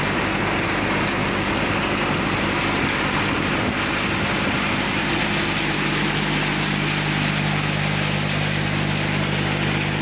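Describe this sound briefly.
Massey Ferguson 7250 tractor engine running steadily under load, driving a Shree Ganesh multi-crop thresher through the PTO as it threshes groundnut. The engine's steady hum sits under the continuous rushing noise of the threshing drum and blower.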